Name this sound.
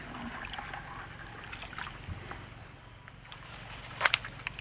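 water slosh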